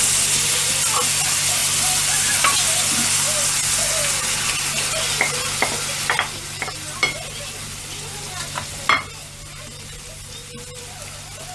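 Diced beef, onions and green peppers sizzling in a frying pan, stirred with a wooden spatula as chopped tomatoes go in. The sizzling starts suddenly and drops down about nine and a half seconds in, with several sharp clacks of the spatula against the pan, the loudest just before it drops.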